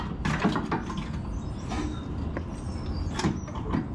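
Irregular metallic clicks and clanks of a hand wrench working a bolt on a car's steering rack, over a steady low rumble.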